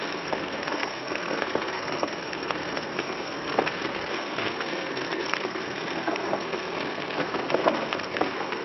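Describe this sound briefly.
Recumbent tadpole trike rolling along a slatted boardwalk: a steady patter of tyres over the deck with rattling and small clicks from the frame and the chain rubbing in its guard.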